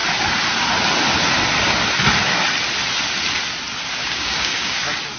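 Large plastic tarp rustling and crinkling as it is dragged over a gazebo roof: a steady, noisy hiss that peaks about two seconds in and eases off near the end.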